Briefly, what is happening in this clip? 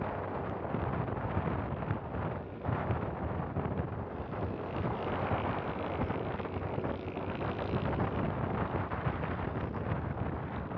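Wind rushing over the microphone of a moving motorcycle, a loud steady buffeting mixed with road noise.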